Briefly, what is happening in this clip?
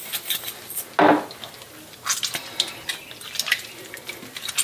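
Hot mozzarella curd being stretched and folded by hand over a pot of whey: faint wet squelches and whey dripping back into the pot as scattered small ticks.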